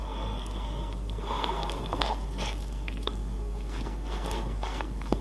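A person chewing soft cake close to the microphone, with small wet mouth clicks and a few light clicks from a fork.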